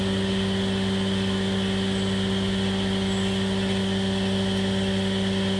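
Electric motor of a benchtop power tool switched on, spinning up in about half a second, then running with a steady hum.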